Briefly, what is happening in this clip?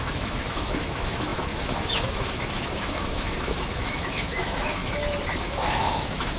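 Steady outdoor background hiss with a few faint, brief bird chirps.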